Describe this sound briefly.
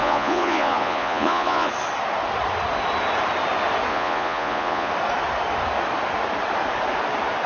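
Large stadium crowd: a dense, steady din of many voices, with individual shouts rising and falling above it.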